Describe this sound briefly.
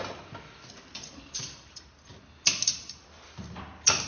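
Handling noise as a corrugated-cardboard lid is shifted and pinned with wire onto a clear plastic cylinder: scrapes and rustles with a few sharp clicks and taps.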